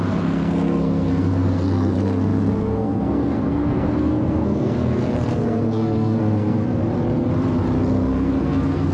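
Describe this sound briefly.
Several vintage modified race cars' engines running hard around an oval track, their pitch rising and falling as they accelerate, lift and pass.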